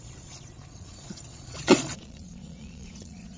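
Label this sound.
mud digging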